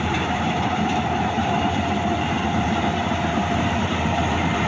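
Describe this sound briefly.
Malkit 997 combine harvester at work cutting a standing crop: its engine and threshing machinery running steadily and loudly, with a constant whine over the rumble.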